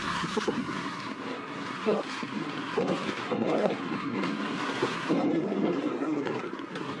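Strong wind buffeting the microphone, over the sound of a double-deck passenger train running past on the tracks.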